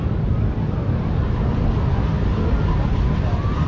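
Outdoor ambience: a steady low rumble with faint voices of people nearby.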